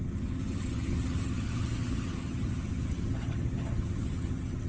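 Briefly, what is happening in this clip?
Ship's engine running steadily, heard inside the wheelhouse as a low, even hum.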